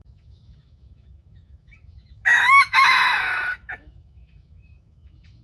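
A red junglefowl rooster crowing once, a short crow of about a second and a half, broken by a brief dip near its start.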